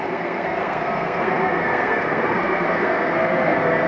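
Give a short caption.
O-gauge model freight train running on three-rail track.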